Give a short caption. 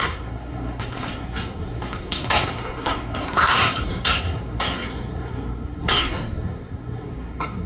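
Metal canning lids clinking against a stainless pot and each other as they are picked out of the hot water with a magnetic lid lifter and set on glass jars. The clinks are short, sharp and irregular, about a dozen in all.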